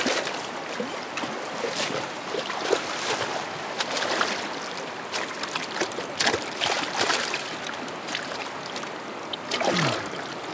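Shallow river water running steadily, with repeated splashes and slaps as a hand reaches into the water to grab a hooked smallmouth bass. A short falling sound near the end.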